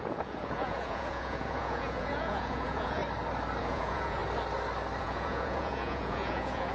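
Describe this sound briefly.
Steady low drone of a ship's machinery under a loud, even rush of noise, with people talking in the background.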